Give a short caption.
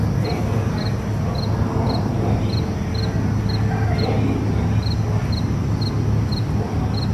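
Steady low hum overhead, which the recorder could not tell apart from a low airplane approaching.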